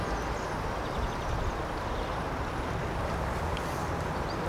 Soundscapes > Urban
20250312 TheUpperPartJardinsMontbau Humans Natura Bird Nice
Bird, Humans, Jardins, Montbau, Nature, Nice, Part, The, Upper